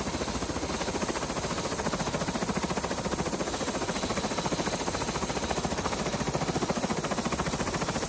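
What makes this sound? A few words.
helicopter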